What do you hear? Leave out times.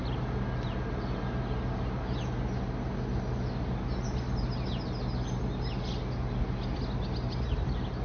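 Small birds chirping in short scattered calls over a steady low outdoor hum.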